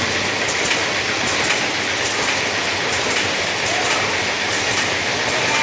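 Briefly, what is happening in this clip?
Automatic cartoning and film-wrapping packaging line running: a steady, dense mechanical clatter of many small clicks and knocks over a low hum.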